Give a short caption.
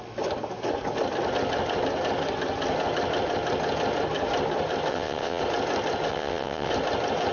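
Janome Continental M8 sewing machine quilting under its Accurate Stitch Regulator.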